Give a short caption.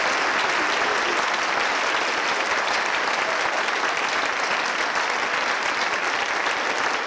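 Large audience applauding steadily: a dense, even clapping from a full auditorium.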